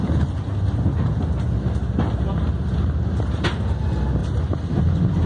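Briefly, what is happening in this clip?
Steady low rumble of a moving vehicle's engine and road noise heard from inside the cabin.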